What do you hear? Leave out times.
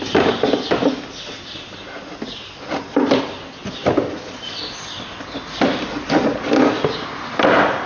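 Irregular hollow knocks, clatters and scrapes of a plastic air filter housing being handled and pushed into place in a Peugeot 407's engine bay.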